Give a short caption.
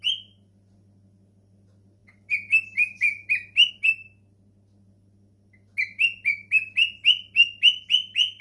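Male cockatiel singing.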